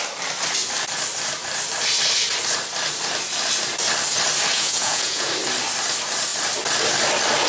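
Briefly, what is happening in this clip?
Electric pressure washer spraying a high-pressure water jet onto engine parts.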